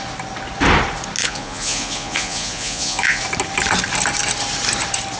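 Cockatiel's beak clicking and tapping against a small plastic cup as it eats. A louder knock comes about half a second in, then a scatter of quick clicks.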